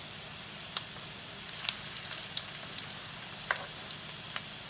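Rice-and-cheese patties frying in hot oil in a frying pan: a steady sizzle with scattered sharp pops and crackles.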